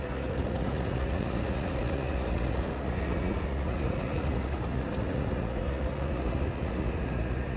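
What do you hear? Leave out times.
Single-cylinder engine of a Honda CRF dual-sport motorcycle running under way, with wind noise on the microphone.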